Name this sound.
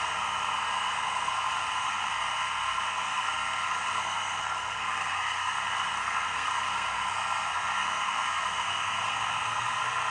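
hiss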